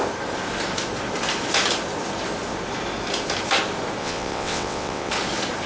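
A deck of tarot cards being shuffled by hand: soft shuffling with three louder card snaps about two seconds apart, over a steady hiss.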